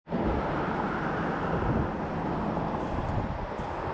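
Steady rushing outdoor noise with no distinct events, cut off by a brief dropout right at the start.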